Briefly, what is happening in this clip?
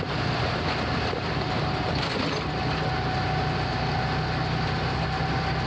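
Auto-rickshaw engine running steadily at cruising speed, with road and wind noise, heard from the driver's seat in the open cab.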